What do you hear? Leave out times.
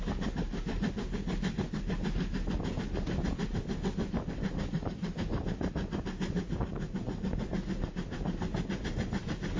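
Steam train hauled by GWR 4200-class 2-8-0 tank locomotive No. 4277, heard from an open carriage window: a steady rumble of the carriages running on the rails, with rhythmic clicking of the wheels over the track.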